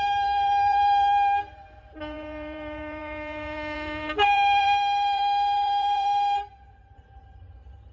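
Diesel train's two-tone air horn sounding a high note, a lower note, then the high note again, each about two seconds long, cutting off sharply. After it comes a faint low rumble from the approaching train.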